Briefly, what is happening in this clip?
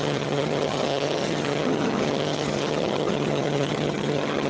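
Honda CRF450 dirt bike's four-stroke single-cylinder engine at full trail pace, revving up and falling back again and again as the rider throttles and shifts, with wind rushing over the helmet-mounted microphone.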